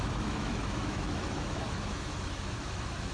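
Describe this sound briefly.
City buses idling and moving at a station bus terminal: a steady low diesel-engine and traffic rumble.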